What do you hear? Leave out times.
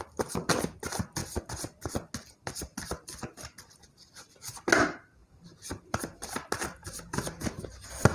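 A tarot deck shuffled by hand: rapid crisp clicks and slaps of the cards against each other, in quick runs with short pauses.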